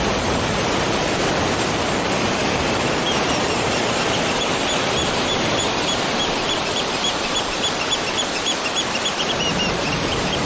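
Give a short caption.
Steady rush of falling water and rain.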